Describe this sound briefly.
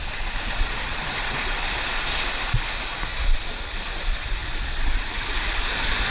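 Seawater washing and surging over a rocky intertidal reef, swelling and ebbing as waves wash in, with a few dull thumps.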